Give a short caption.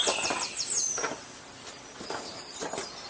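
A songbird singing several phrases of rapid, high trills, some falling in pitch, with scattered crunches and knocks of footsteps on snow, ice and rock in between.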